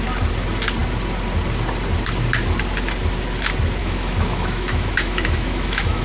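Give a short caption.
Nagant revolver being loaded with 7.62 Nagant cartridges.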